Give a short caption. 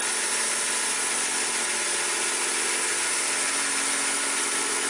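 Craftsman bandsaw switched on and running, the blade cutting through a white plastic block.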